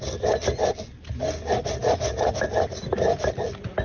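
Stone roller (mano) rubbed back and forth on a stone metate in quick, rhythmic grinding strokes, with a brief pause about a second in. Near the end there is one sharp knock of stone on stone.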